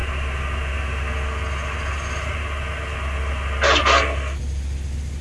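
Steady low rumble of a Saez TLS80 tower crane running, with a hiss over it that cuts off suddenly near the end. A brief snatch of a voice comes in about three and a half seconds in.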